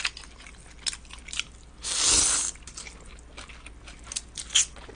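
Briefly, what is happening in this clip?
Cold buckwheat noodles (mul-naengmyeon) being eaten up close.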